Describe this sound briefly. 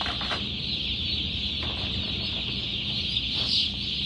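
Massed, steady high-pitched peeping of a large flock of broiler chicks.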